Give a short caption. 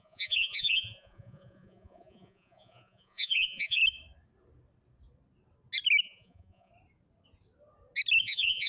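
Sooty-headed bulbul (kutilang) singing loudly.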